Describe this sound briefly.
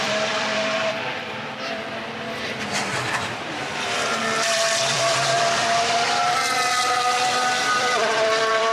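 Formula 1 cars' 1.6-litre turbocharged hybrid V6 engines accelerating past one after another. Each engine note climbs in pitch and drops back sharply at every upshift.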